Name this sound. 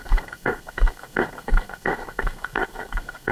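horse hooves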